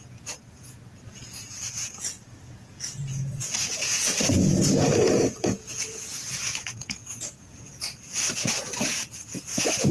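Embroidery needle and thread drawn through cloth: soft scratches and rustles, with a longer rasping pull about halfway through and more rustling near the end.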